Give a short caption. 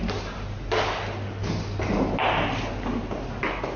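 Footsteps on a hard tiled corridor floor at a steady walking pace, about ten sharp steps, each with a short echo.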